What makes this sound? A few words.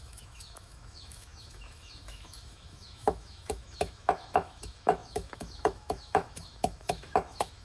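chopping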